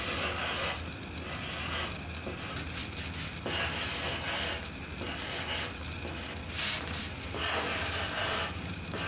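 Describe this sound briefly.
Pencil scratching across paper in short, uneven drawing strokes.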